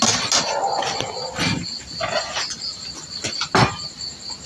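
Crickets chirping steadily in the background, with scattered clinks of spoons and chopsticks against ceramic bowls; one sharp clink a little before the end is the loudest sound.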